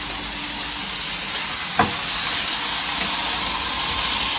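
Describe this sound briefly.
Chicken pieces with onions and raisins sizzling in a frying pan.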